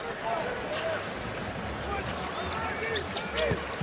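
Basketball being dribbled on a hardwood court, heard as scattered bounces over a steady arena crowd murmur, with faint voices in the background.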